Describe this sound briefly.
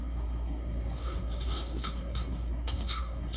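Light metallic clinks and taps of a steel colander and steel pan knocking together while vermicelli is dropped in, in two small clusters, over a steady low hum.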